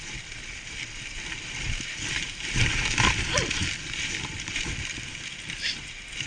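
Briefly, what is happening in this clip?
Dog sled running over snow behind a team of Alaskan huskies: a steady scraping hiss of the runners on the snow, with a few louder jolts.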